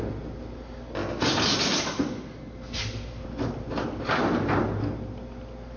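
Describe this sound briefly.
Metal-on-metal clinks and clanks as a shower drain is unscrewed and taken apart with a screwdriver, and its pieces and tools are set down on a steel pan. The knocks are irregular and several ring on briefly.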